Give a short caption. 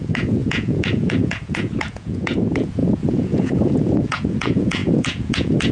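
Wooden baton knocking on the spine of a knife to split a small log into pencil-size sticks.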